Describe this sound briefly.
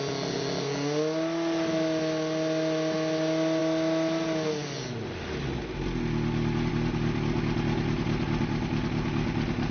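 1985 Yamaha FJ1100's inline-four engine idling.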